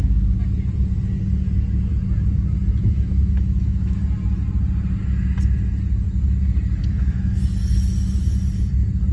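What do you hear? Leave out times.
Acura's engine idling steadily, heard from inside the cabin as a low rumble while the car waits in a queue.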